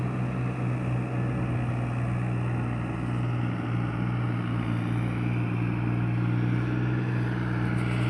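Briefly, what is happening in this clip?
Diesel tractor engines working hard under load.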